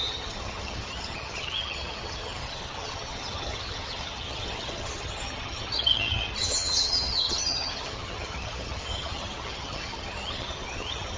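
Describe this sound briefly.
Birdsong.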